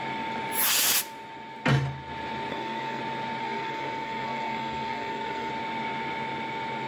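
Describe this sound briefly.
Colchester Bantam 1600 lathe running steadily with a constant whine from its gear train while screw-cutting a fine thread on a steel shaft.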